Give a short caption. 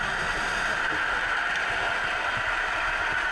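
Scuba diver breathing through a regulator underwater.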